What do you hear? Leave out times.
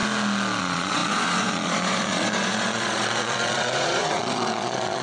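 Mud bog truck engine revving hard through a mud pit, its pitch climbing and dropping several times, over a steady rush of spinning tires throwing mud.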